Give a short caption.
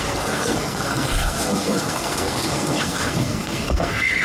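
A long-handled pick striking into a packed dirt bank.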